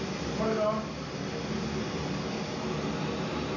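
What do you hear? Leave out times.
A pocket rocket canister gas stove being lit.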